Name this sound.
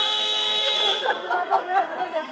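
buzzer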